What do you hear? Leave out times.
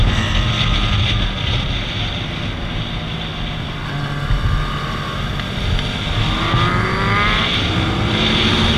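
Motorcycle engine on board revving up and falling back again and again as the bike accelerates and slows around the track. The rising and falling pitch sweeps come several times over a steady rush of running noise.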